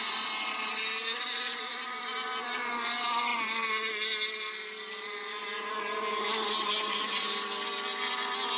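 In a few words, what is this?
RC boat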